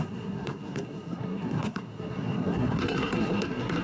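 Aerial firework shells bursting with sharp bangs, one or two a second. About three seconds in they turn into a dense, rapid barrage of many overlapping bangs and crackles.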